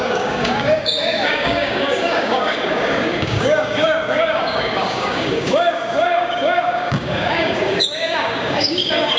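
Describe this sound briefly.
Basketball bouncing on a hardwood gym floor during a game, with players' and spectators' voices carrying through the hall and short, sharp knocks scattered throughout.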